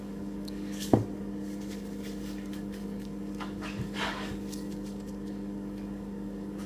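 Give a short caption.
A few light taps and knocks of a sugar shaker and a spoon at a plate of pancake.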